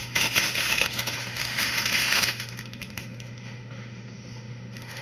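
Plastic wrapper of a packaged peanut butter and jelly sandwich crinkling and tearing as it is pulled open, for about two and a half seconds, then dying down.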